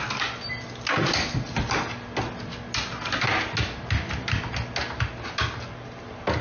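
Irregular knocks and clatters from a hinged cabinet panel being handled while a dog moves about inside the cabinet, over a faint low steady hum.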